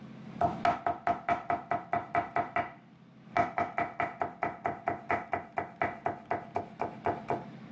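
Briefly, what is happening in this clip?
Kitchen knife chopping carrots into thin strips on a wooden cutting board.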